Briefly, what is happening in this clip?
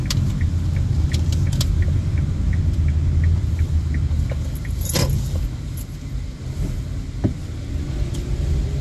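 Low, steady rumble of road and engine noise inside a slowly moving car's cabin.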